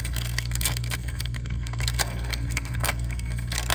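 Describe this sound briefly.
A wafer-roll snack wrapper being torn open and crinkled by hand: a run of short, sharp crackles and tearing sounds over a steady low hum.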